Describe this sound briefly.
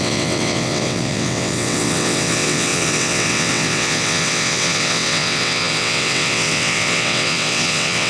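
Turbocharged Super Stock pulling tractor at full throttle, dragging the weight sled with a loud, steady engine note and a high turbo whine.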